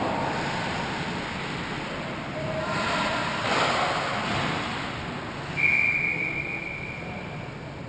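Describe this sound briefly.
Ice hockey game sounds echoing in an indoor rink.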